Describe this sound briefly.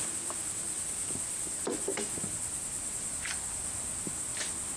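Muddy water splashing and sloshing as a man heaves at a buffalo carcass in a shallow wallow, in a few separate surges.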